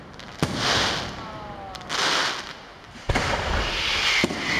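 Aerial firework shells bursting: four sharp bangs about a second or so apart, the second one weaker. Each bang is followed by about a second of hissing as the gold stars burn and fall.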